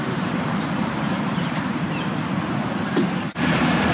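Steady outdoor background noise, a rushing haze without distinct events. It drops out for a moment about three and a half seconds in and comes back a little louder.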